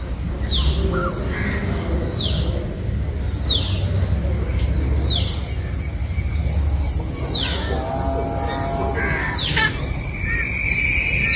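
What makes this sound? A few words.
bird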